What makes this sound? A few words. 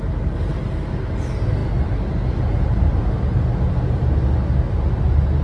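vehicle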